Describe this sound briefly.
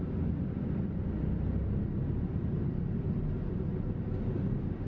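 Inside a Kyoto city bus: its engine running and road noise, a steady drone as the bus drives along.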